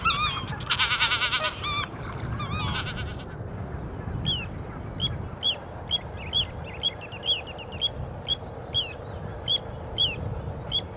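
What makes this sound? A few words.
excavator, birds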